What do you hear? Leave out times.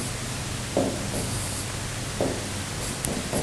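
Marker pen writing on a whiteboard: a series of short, irregular scratching strokes, with a couple of brief high squeaks.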